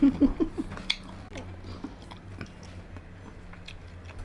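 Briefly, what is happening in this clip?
Close-miked mukbang eating sounds: chewing and biting into crispy fried pork tenderloin and rice, with many short, sharp mouth clicks and smacks.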